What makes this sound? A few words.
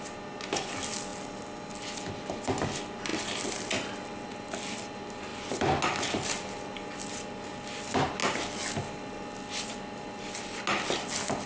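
spoon and bowl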